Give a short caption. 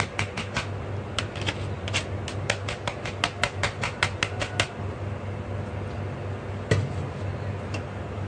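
Cooked rice tipped and shaken from a plastic colander into a pot.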